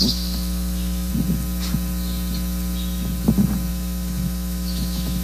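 Steady electrical mains hum picked up through a corded handheld microphone with a sound fault that the user suspects is in its cable, with a few faint knocks from the microphone being handled.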